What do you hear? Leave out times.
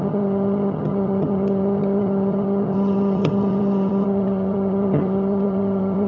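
Steady whirring hum of a 500 GB USB hard drive running with a laptop, made of several held tones.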